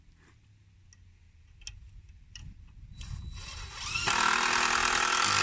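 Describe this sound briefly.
Cordless drill working into a wooden railing: a short softer start.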